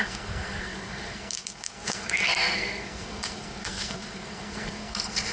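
Cordage handled between the hands, making a few sharp clicks and snaps with light rustling. There is a quick cluster of clicks about one and a half seconds in and single clicks later.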